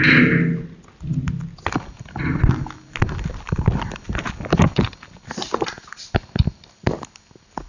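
A brief child's voice sound near the start, then an irregular run of sharp knocks and taps, loudest about two and a half seconds in.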